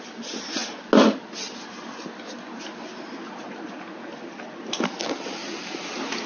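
A bowl set down on a wooden floor with one sharp knock about a second in, then a golden retriever eating spaghetti from it, with faint wet chewing and lapping.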